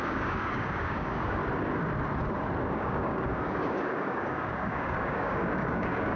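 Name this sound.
jet airliner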